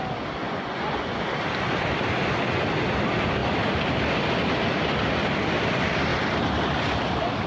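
Small ocean waves breaking and whitewater rushing through shallow surf, swelling louder midway as a wave rolls past and easing off near the end.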